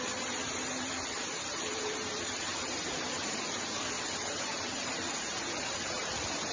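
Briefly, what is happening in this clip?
Ruby Falls, a 145-foot underground waterfall, pouring steadily into its pool: an even, unbroken rushing of falling water.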